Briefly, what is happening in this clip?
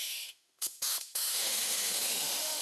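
Pneumatic rivet gun setting blind rivets.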